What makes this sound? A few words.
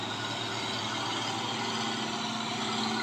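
truck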